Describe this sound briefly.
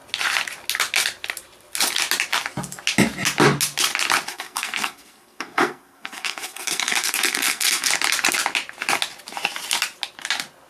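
Metallized antistatic plastic bag crinkling and crackling as it is handled and opened.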